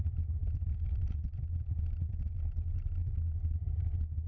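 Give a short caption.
Wind rumbling steadily on the microphone of a camera riding on a cyclocross bike, over tyre noise on a dirt trail and frequent small clicks and rattles from the bike.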